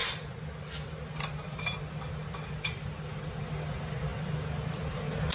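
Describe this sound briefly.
About twenty sharp metal strikes at an irregular pace, as a new jackshaft bearing is driven down a snowmobile jackshaft with a length of copper pipe used as a driver on the bearing's inner race.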